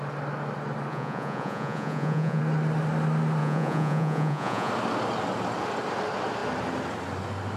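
Street traffic: a motor vehicle's engine hum, steady in pitch and loudest in the middle, stopping abruptly about four seconds in, with a lower engine hum coming in near the end over a steady rush of wind and road noise.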